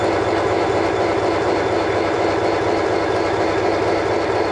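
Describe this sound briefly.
Irish Rail class 071 General Motors diesel-electric locomotive, its EMD 645 two-stroke diesel engine idling steadily at the platform.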